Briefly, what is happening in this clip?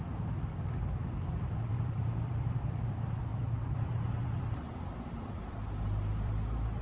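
Steady low rumble of outdoor background noise.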